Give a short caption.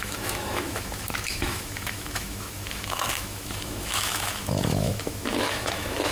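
A person biting into and chewing a Burger King Cheese Meltdown burger with a crispy breaded patty and pickles. Steady crunching and chewing, full of small crisp clicks.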